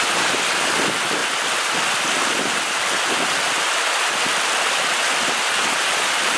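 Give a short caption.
Stream water spilling over a low rock ledge in a small cascade: a steady splashing rush of running water.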